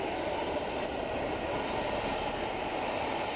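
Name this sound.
steam train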